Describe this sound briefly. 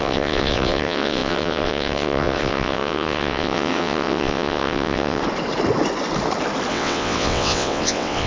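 Shallow river current rushing steadily around the wading angler.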